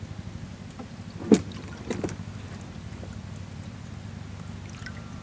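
Water dripping and trickling off a wet cast net held over the river, over a steady low rumble. A sharp knock about one and a half seconds in, and a smaller one half a second later.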